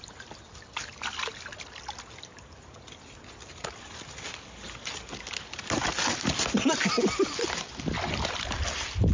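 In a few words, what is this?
water splashing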